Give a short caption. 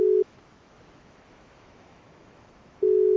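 Telephone ringback tone.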